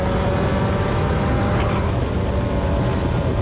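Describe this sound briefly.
Motor vehicle running steadily at road speed, its engine note drifting slightly up and down under heavy wind noise on the microphone.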